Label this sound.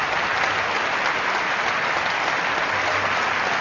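audience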